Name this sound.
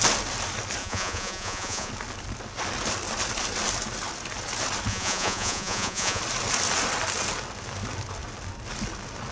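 rain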